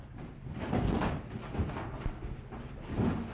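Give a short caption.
Nylon walls of an insulated Eskimo pop-up ice shelter rustling and swishing in several surges as the shelter is collapsed and flattened onto a concrete floor.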